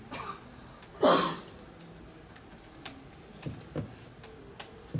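A short, loud burst of noise about a second in, then a few soft knocks and bumps from a hand-held microphone as it is passed from one person to another, over quiet room tone.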